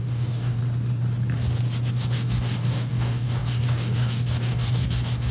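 Microfiber cloth scrubbing metal polish onto the base of a brushed nickel faucet: quick back-and-forth rubbing strokes, several a second, starting about one and a half seconds in, over a steady low hum.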